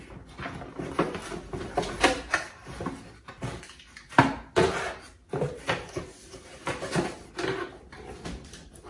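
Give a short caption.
Cardboard shoe boxes and paper being handled: irregular rustling, scraping and knocks as things are packed into a box and the boxes are moved.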